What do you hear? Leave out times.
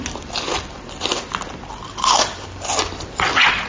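Close-miked mouth sounds of a person eating soupy instant noodles and fish balls with a spoon: irregular bites, chewing and crunching.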